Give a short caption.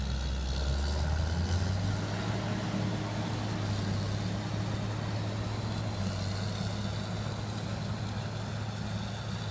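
Four-wheel-drive tractor's diesel engine running steadily while pulling an air drill.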